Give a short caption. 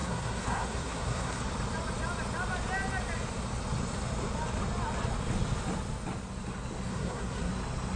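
Concrete transit mixer truck's diesel engine running steadily while it discharges concrete.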